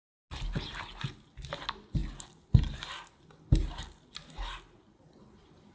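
Silicone spatula stirring melting milk chocolate into thick berry puree in a saucepan: irregular wet stirring and scraping with several sharp knocks of the spatula against the pan, stopping about four and a half seconds in.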